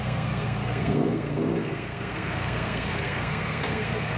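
A car engine idling steadily nearby, with a low, even pulsing run.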